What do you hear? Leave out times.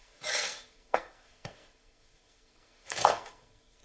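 Cleaver cutting potato and onion on a wooden chopping board: about ten uneven cuts.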